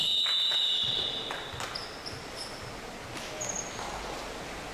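A shrill, steady signal tone that steps up in pitch and cuts off about one and a half seconds in, marking the end of the basketball game as the clock reaches zero. It is followed by scattered knocks and a few short squeaks from the court.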